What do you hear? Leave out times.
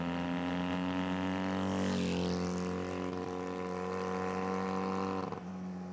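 Honda CD175 parallel-twin four-stroke motorcycle engine running through dual megaphone mufflers as the bike rides by on the road. The engine note climbs steadily and drops sharply a few times.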